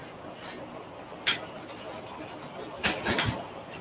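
A few short, faint scrapes, the clearest about one and a half seconds in and a couple more around three seconds: dried spackle texture being scraped to break off its sharp top pieces.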